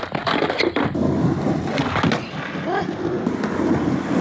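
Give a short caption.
Skateboard on concrete during flatground trick attempts: a series of sharp pops and clacks as the board is snapped and lands on the ground, with the wheels rolling between them.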